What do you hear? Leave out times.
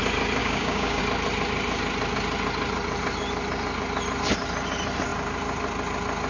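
Diesel engine of a 2009 TCM FD70-2 forklift running steadily, with a few short clicks along the way.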